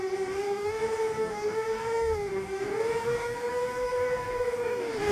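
Brushless motors and 5040 props of a 250-size racing quadcopter whining in flight, heard from its onboard camera. The pitch drifts up and down with the throttle. About five seconds in it dips sharply with a brief rush of noise, then climbs again.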